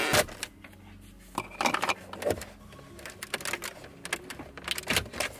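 Plastic dash trim panel of a Toyota Tundra being pried off with a plastic wedge tool: creaking and scraping plastic, with a string of sharp, irregular clicks as the retaining clips let go. A steady low hum runs underneath.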